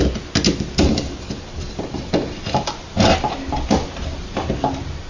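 Screwdriver and fingers working wires into the screw terminals of push-button contact blocks on a metal control panel: scattered sharp clicks and light knocks, several a second at times, as screws are turned and wires seated.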